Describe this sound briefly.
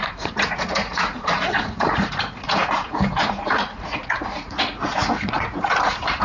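A litter of nearly three-week-old puppies lapping and smacking at their first gruel from a shared metal feeding dish: a dense, irregular run of quick wet smacks and clicks.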